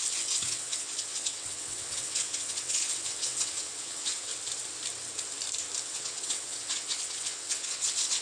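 Peas, carrots and onion sizzling in hot oil in a kadhai: a steady hiss with a fast patter of small crackles and pops, thickest about two to three seconds in and again near the end.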